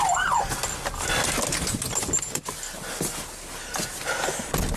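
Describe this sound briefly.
Police car siren on a rapid yelp.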